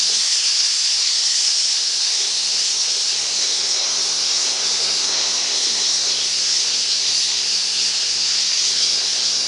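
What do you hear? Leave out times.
Steady hiss of compressed air in a pneumatic ball-molding press.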